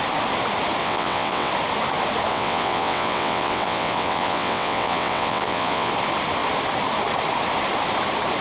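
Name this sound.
stream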